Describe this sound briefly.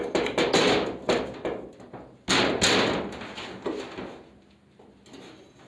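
Sharp metal knocks and scraping as a propeller hub is worked onto the flange of an airboat reduction gearbox, a snug fit.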